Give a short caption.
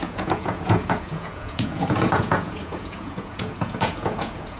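Plastic K'nex rods and connectors being handled and snapped together, giving scattered light clicks and rattles.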